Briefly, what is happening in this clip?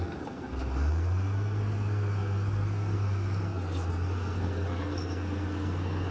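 Komatsu D53A crawler bulldozer's diesel engine running steadily while it pushes soil with its blade.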